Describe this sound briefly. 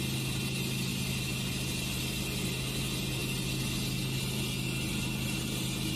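Concrete floor saw driven by a Honda GX390 single-cylinder four-stroke engine running at a steady speed, its 400 mm blade cutting wet concrete with a continuous grinding hiss over the engine note.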